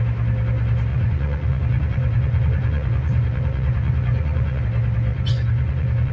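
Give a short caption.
A steady low hum with a background hiss, unchanging in level.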